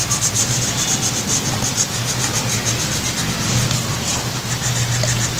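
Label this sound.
colouring on paper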